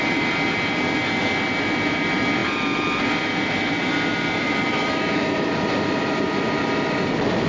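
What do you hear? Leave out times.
Helicopter in flight, heard from inside the cabin: a steady drone of engine and rotor with several fixed high whines riding over it, holding level throughout.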